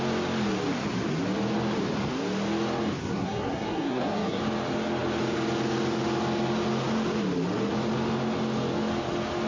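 Jet boat engine running hard, its note dropping and climbing back again three times as the throttle is eased and opened, over a steady rushing noise.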